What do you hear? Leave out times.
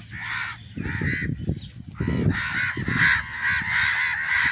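A large flock of crows calling over one another in a continuous noisy commotion as they circle overhead.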